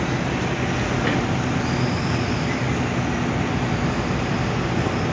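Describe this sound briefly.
Hitachi hydraulic excavator's diesel engine running steadily while the boom and bucket are worked down into a dirt pile.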